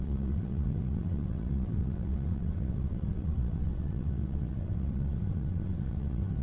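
Steady cabin noise of a Boeing 737-800 in flight on approach: a low rumble of the CFM56 engines and airflow with a constant hum underneath.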